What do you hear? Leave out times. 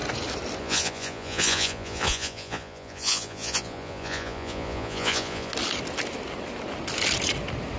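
Irregular snaps, crackles and crinkling of dry kindling being handled and broken while a wood fire is being lit.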